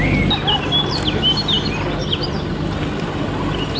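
Small birds chirping in quick, short notes that sweep up and down. A low steady hum underneath stops about half a second in.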